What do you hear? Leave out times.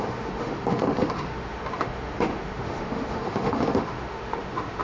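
Phillips screwdriver backing out the small screws that hold a Bluetooth speaker's front panel: scattered light clicks and scrapes of the metal tip in the screw heads and on the plastic, over a faint steady hum.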